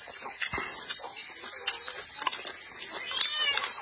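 Close-miked chewing of shell-on shrimp and rice, with sharp clicks of wooden chopsticks against a porcelain bowl. A few short animal calls and a run of high, repeated chirps sound in the background.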